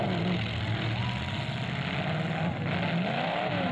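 Several demolition-derby cars' engines running and revving at once, their pitch swelling up and falling a few times over a steady dense noise.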